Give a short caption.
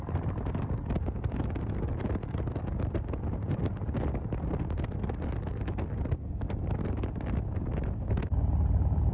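Wind buffeting the microphone over a touring motorcycle's engine at highway speed.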